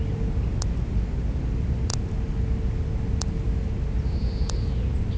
Saint-Martin-de-Nigelles, France - Electric fence
Closing a big pasture with horses, an electric fence makes tic tic tic.